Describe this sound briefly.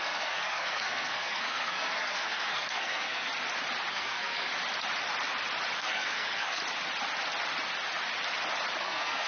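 Steady rain falling, an even hiss with a few faintly distinct drops now and then.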